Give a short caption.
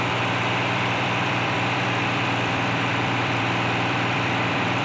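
Engine running steadily on a dynamometer test bed, with a strong steady low hum. Its blow-by is being checked on an air flowmeter.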